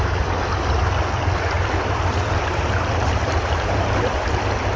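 A small burn running under the bridge: a steady, even rush of flowing water.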